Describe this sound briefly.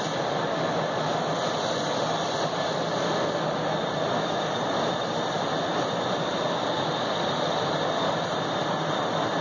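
Mitsubishi ML3015EX Plus CO2 laser cutting machine running while it cuts 1 mm cold-rolled steel sheet: a loud, steady rushing machine noise.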